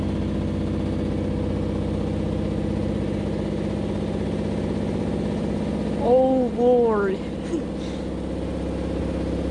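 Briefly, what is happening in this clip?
Maytag Bravos XL top-load washing machine in its high-speed spin.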